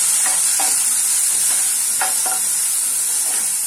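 Chopped vegetables and green peas frying in oil in a pan, stirred with a wooden spatula: a steady high sizzling hiss, with half a dozen short scrapes and taps of the spatula against the pan.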